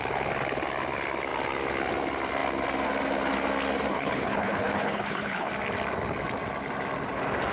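Light single-engine helicopter climbing away after take-off: a steady turbine whine and rotor beat that grow fainter as it gains height.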